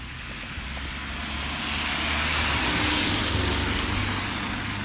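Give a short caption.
A vehicle passing by.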